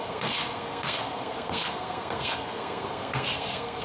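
Chalk drawing on a blackboard: a run of short chalk strokes, irregularly spaced about half a second apart.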